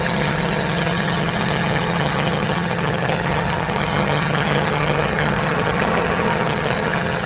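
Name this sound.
tractor engine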